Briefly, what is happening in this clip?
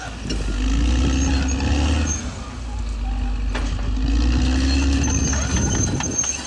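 Caterpillar D6R XL bulldozer's diesel engine working under load, its pitch rising and falling as the load comes and goes, with intermittent high squeaks over the top.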